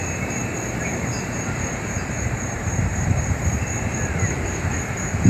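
Insects trilling: a steady, evenly pulsing high-pitched trill over a low rumble, with one dull low bump about five seconds in.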